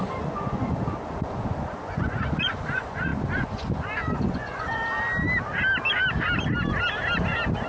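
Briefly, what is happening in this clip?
Geese honking.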